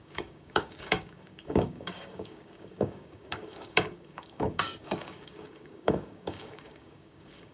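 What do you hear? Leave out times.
Wooden spatula turning sautéed mushrooms in a metal mixing bowl: irregular soft knocks and scrapes of wood against the metal.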